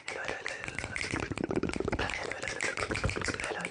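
Rapid finger snaps and hand clicks close to the microphone, about six a second, in quick, irregular succession.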